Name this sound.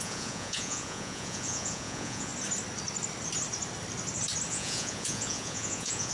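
insect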